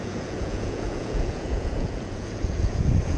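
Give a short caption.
Ocean surf washing over lava rocks.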